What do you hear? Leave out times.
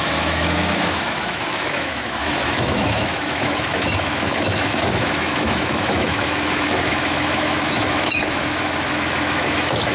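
Side-loading garbage truck collecting recycling bins with its automated arm. The diesel engine runs throughout and revs up and down to drive the hydraulics.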